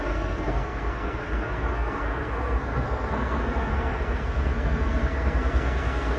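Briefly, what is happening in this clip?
Heavy street traffic at close range: the engines of vans, cars and coaches running in slow, stop-and-go traffic, with a steady low rumble. Several vehicles pass close by, one after another.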